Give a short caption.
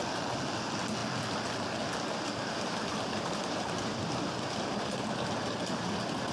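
HO-scale model trains running on the layout: a steady whir of their small motors and wheels rattling along the track, with scattered small clicks.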